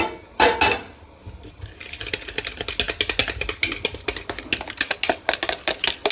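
Wire whisk beating pancake batter in a plastic mixing bowl, a fast, even run of clicks against the bowl, with a couple of louder knocks about half a second in.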